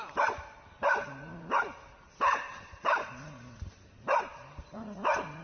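Polish Hunting Spaniel barking repeatedly at a wild boar dummy: about eight sharp barks, more than one a second, with rising-and-falling whining yelps between them. This is the dog baying at the boar.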